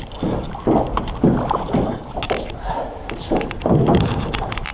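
Water splashing and sloshing as a hooked bass thrashes at the surface beside a small boat, with sharp splashes from about halfway through and a cluster near the end.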